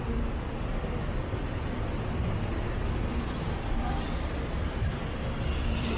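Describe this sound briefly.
Steady low rumble of road traffic.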